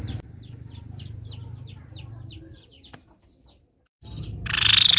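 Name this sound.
babbler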